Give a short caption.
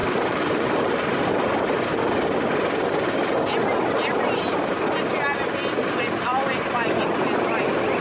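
Riding in an open-sided cart: a steady rush of motor and road noise, with scraps of indistinct voices now and then.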